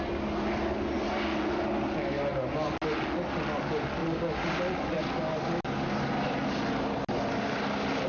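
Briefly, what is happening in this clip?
Westland Wasp HAS1 helicopter, with its Rolls-Royce Nimbus turboshaft, flying past.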